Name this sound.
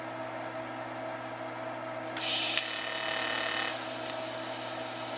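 hand tools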